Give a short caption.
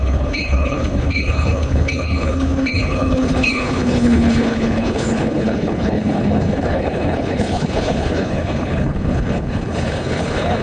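MBTA F40PHM-2C diesel locomotive approaching and passing, its rumble growing louder.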